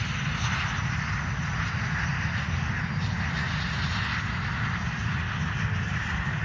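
CT-114 Tutor jet's single turbojet engine running as the aircraft rolls along the runway: a steady jet roar with a low rumble underneath.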